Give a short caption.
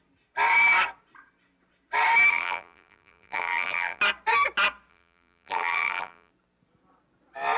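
African geese honking.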